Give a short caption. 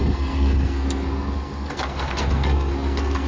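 Daewoo Solar 55V mini excavator's diesel engine running steadily while the machine tracks and pushes mud with its dozer blade.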